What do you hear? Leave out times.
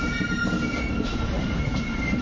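Passenger train running at speed through a station yard, heard from an open coach door: a steady rumble of wheels on rail with rail-joint clatter and a high wheel squeal that keeps coming and going as the coaches take the curves and points.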